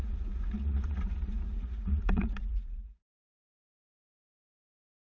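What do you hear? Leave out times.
A vehicle creeping over speed bumps with a low road-and-engine rumble, while the hitch-mounted platform bike rack and the mountain bike on it knock and rattle a few times as it rocks up and down.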